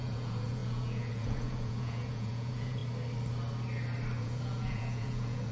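Toilet tank refilling after a flush: the fill valve runs water into the tank with a steady hiss over a steady low hum. The supply valve is fully open, giving a strong refill.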